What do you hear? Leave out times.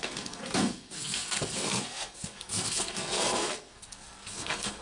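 A cardboard shipping carton being opened: plastic strapping is cut off and a box cutter slices along the cardboard.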